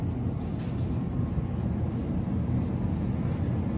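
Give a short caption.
Steady low hum of a supermarket produce aisle, from its refrigerated display cases and ventilation.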